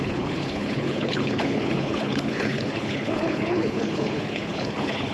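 Steady wash of water and wind around a small fishing boat sitting on the bay, with a few faint clicks.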